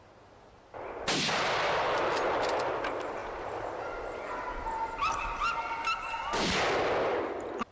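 Two gunshots fired at a running wild boar, about a second in and again near the end, each followed by a long noisy tail. Between them dogs give several short yelps.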